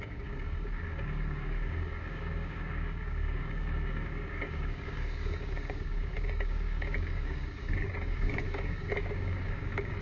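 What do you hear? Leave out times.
ATV engine running while riding a rough dirt trail, its drone swelling and easing with the throttle.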